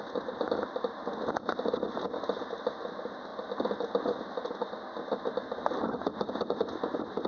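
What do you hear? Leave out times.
Citadis Dualis tram-train running along the line, heard from the cab: steady running noise with many small clicks and rattles.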